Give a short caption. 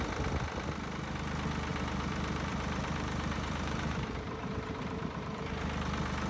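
Farm tractor engine running, loud and steady, just after being started, as the tractor moves off.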